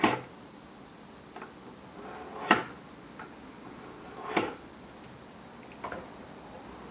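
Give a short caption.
Steel knife blank and a small marking tool being handled on a wooden workbench: a string of light clicks and taps.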